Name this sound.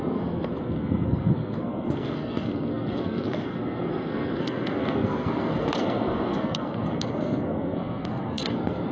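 background noise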